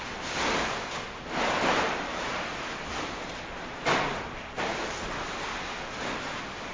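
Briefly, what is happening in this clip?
Large fabric costume pieces rustling and swishing as they are waved and handled.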